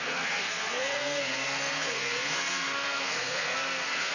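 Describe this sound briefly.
Several 600cc two-stroke race snowmobiles running hard together around a snocross track, their engines at high revs.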